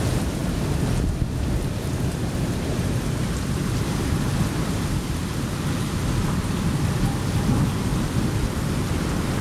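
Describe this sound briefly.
Violent tornado-storm wind blowing hard and without a break through trees, with a deep rumble and several louder surges as gusts hit.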